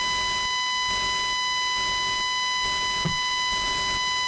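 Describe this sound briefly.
A steady high-pitched tone with even overtones: the high-pitch feedback of a failed microphone.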